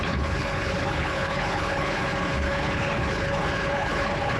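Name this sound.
tractor engine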